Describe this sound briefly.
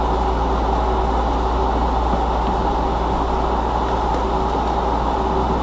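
Car engine idling, heard from inside the cabin.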